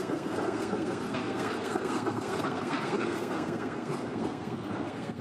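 Streetcars rolling through an intersection on steel rails, their wheels clattering over the track crossings, with car traffic mixed in.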